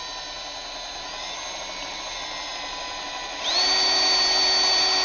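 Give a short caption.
Cordless drill (Greenworks G24) boring a small dimple into the metal of a caravan's corner steady leg, to seat the cone-tipped grub screws of a leg lock.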